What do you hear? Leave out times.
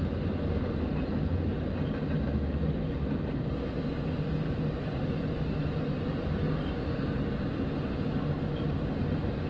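Double-stack intermodal freight train rolling past: a steady low rumble of wagons and wheels on the rails.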